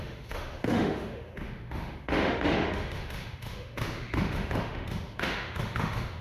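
Stepping on a stage: heavy thumps and lighter taps on the stage floor, irregularly spaced, each loud hit ringing on in the large hall.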